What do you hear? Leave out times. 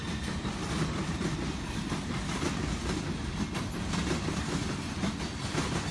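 Freight train of tank cars and boxcars rolling past close by: a steady rumble of steel wheels on rail, with a constant run of clicks and clacks over the rail joints.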